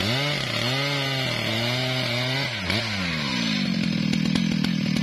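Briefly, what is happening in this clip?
Large professional chainsaw at full throttle, cutting into the base of a thick trembesi (rain tree) trunk.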